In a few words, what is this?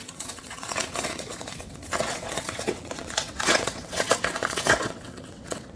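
card pack wrapper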